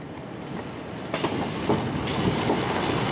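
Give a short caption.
Strong storm wind rushing across the microphone as a steady roar.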